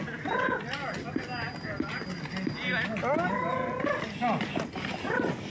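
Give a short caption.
Indistinct voices talking, mixed with frequent short crackles and rustles of dry reeds being trodden and pushed through.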